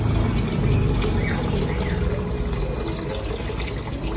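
Steady trickling, splashing water with fine dripping clicks, and a few faint short bird chirps.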